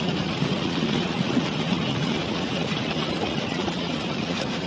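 Brown floodwater torrent rushing through a street, a loud steady rushing noise with a heavy low rumble.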